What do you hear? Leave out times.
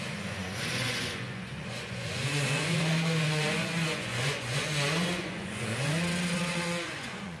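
Several enduro motorcycle engines revving hard, over and over, their pitch rising and falling as the bikes struggle over a fallen log.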